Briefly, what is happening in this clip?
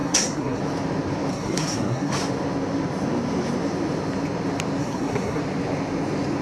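Running noise inside an AnsaldoBreda Sirio tram in motion: steady wheel-and-rail rumble with a constant low hum from the tram's equipment.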